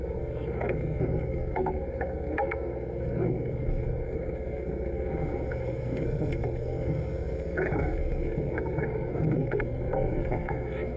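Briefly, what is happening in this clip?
Steady hum of a fishing party boat's engine, with irregular short knocks and clicks on deck.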